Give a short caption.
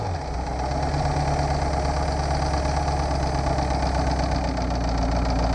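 Ski boat's throttle-body-injected inboard engine being cranked.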